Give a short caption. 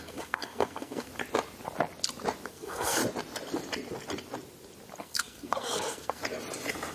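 Close-miked chewing and lip-smacking of a man eating braised pork knuckle with rice: a steady run of short mouth clicks.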